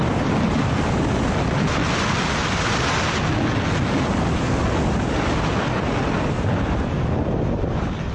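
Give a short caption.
Wind buffeting a helmet-mounted action camera's microphone as a skier descends at about 60 to 75 km/h, with the skis hissing on the snow.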